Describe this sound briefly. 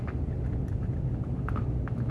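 Domestic cat (British Shorthair munchkin) eating, heard as faint, irregular small clicks of chewing and mouth sounds over a low room hum.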